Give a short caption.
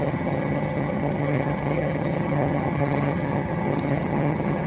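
Singapore MRT train running through an underground tunnel, heard from inside the carriage: a loud, steady rumble and rush of wheels and air, with a constant hum from the train's motors on top.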